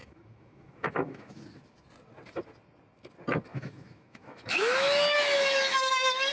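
Tape being peeled off a knife-blade template: two short rustles. About four and a half seconds in, a small power tool's motor spins up to a steady high whine that wavers slightly in pitch as it cuts into the template.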